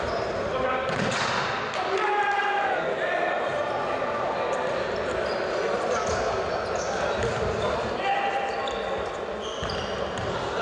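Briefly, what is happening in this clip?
Indoor football played in a sports hall: the ball being kicked and bouncing on the wooden floor with a few sharp knocks, short high squeaks of shoes, and voices of players and onlookers calling out, all echoing in the large hall.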